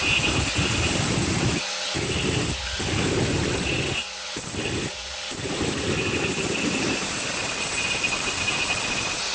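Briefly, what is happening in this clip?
Handheld electric angle grinder running at speed with a steady high whine while its disc cuts a white floor tile. The grinding noise keeps dropping out and coming back as the disc bites into the tile and eases off.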